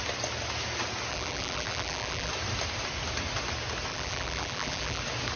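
Steady rain falling, with a few sharper drop ticks on hard surfaces.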